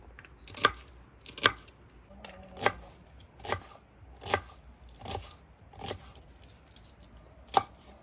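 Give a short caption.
Knife chopping a red onion on a wooden cutting board.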